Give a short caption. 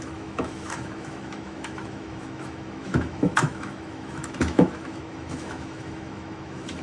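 Scattered light clicks and taps.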